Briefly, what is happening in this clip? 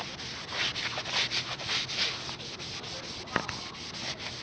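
Scrubbing sponge rubbing over a brass door kickplate in quick back-and-forth strokes, a steady run of scratchy swishes as the tarnish is scrubbed off.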